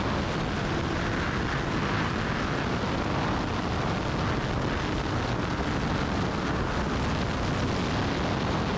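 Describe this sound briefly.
Kawasaki Ninja ZX-10R's inline-four engine running on the move, under a steady rush of wind on the microphone. The engine note is faint beneath the wind and shifts in pitch a few times as the speed changes.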